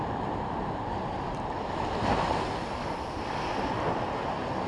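Ocean surf washing onto a sandy beach, a steady rush that swells a little after two seconds in, with wind on the microphone.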